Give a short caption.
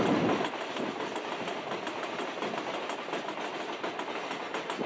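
Chichibu Railway ore freight train passing.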